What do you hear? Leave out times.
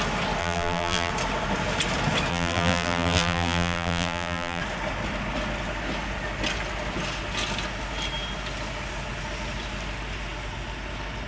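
A Krupp D301-class diesel-hydraulic shunting locomotive's engine running as it moves through the yard, with scattered sharp clicks over the engine sound.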